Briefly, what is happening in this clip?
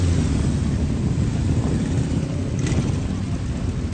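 Several motorcycle engines idling and revving, rising and falling in pitch as bikes ride off, amid crowd chatter.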